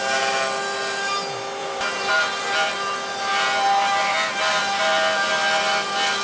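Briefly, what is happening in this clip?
Yeti Smartbench CNC router cutting plywood cabinet parts: a steady router whine over the rough noise of the bit cutting through the sheet.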